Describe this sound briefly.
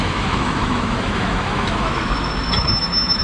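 City street ambience: road traffic running steadily alongside.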